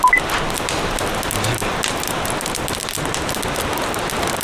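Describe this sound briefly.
Wood fire crackling, with irregular sharp pops and snaps from the burning logs.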